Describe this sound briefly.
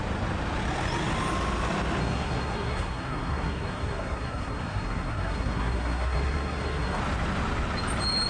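Busy city street traffic, heavy vehicles such as buses and trucks running past in a steady rumble.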